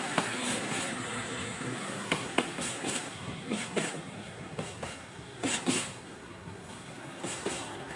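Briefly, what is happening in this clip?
A GW Train diesel railcar passing close by.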